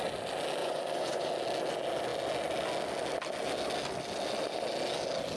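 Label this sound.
skateboard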